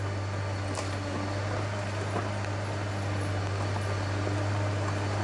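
Rottne H20 forestry harvester's diesel engine running with a steady low drone as the machine creeps forward on its tracked bogie wheels, with a few light clicks.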